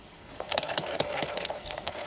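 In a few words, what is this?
ferret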